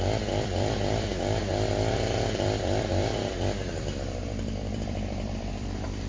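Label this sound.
chainsaw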